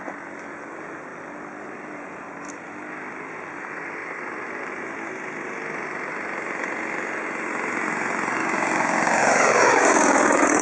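Radio-controlled model airplane engine droning in flight. It grows steadily louder and makes a loud close pass about nine and a half seconds in, then fades.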